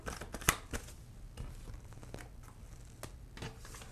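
Tarot cards shuffled by hand: light papery card clicks and taps, the sharpest just under a second in, thinning to a few soft ticks as a card is drawn and laid on the table.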